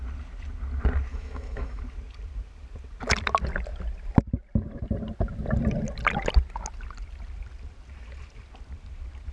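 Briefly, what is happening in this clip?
Wind buffeting the microphone in a steady low rumble, with several sharp knocks and clatters from carried gear: a plastic bucket, a wooden board and a metal tool. A small rocky stream runs underneath.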